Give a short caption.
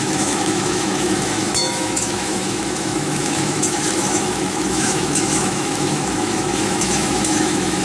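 Onions, tomato and ginger-garlic paste sizzling steadily in hot mustard oil in a kadai while being stirred, with light clicks of the spatula against the pan now and then.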